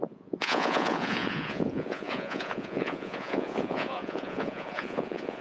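M240 7.62 mm belt-fed machine gun firing one long continuous burst of rapid shots. The burst starts about half a second in and cuts off just before the end.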